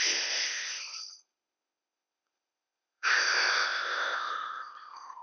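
A man breathing audibly through the effort of a held exercise pose: two long breaths, the second longer and trailing off near the end.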